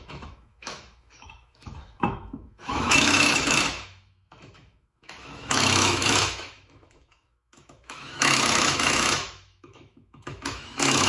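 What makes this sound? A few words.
impact wrench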